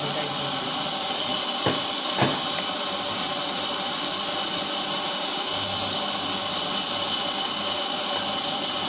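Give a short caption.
Hongtuan automatic incense stick making machine running with a steady high hiss.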